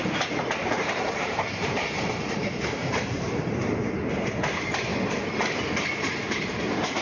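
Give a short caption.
Pakistan Railways Tezgam Express passenger coaches running along the track, heard from outside the coach side: a loud, steady rolling rumble of wheels on rails with frequent irregular clicks and clatter over the rail joints.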